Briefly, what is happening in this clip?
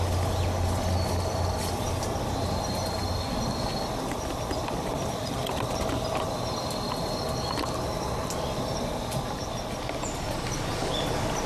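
Outdoor ambience with an insect trilling on one steady high note, breaking off and resuming several times.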